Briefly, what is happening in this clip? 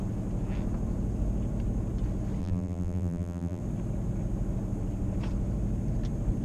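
Steady low rumble aboard a sailboat under way, with a drone of even low tones running underneath and a few faint ticks scattered through.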